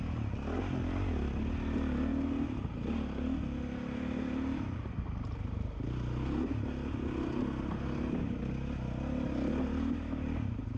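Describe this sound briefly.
2013 Honda CRF450R's single-cylinder four-stroke engine running on and off the throttle, revs rising and falling continually, heard from a helmet camera. The bike rattles and clatters as it rides over rocks.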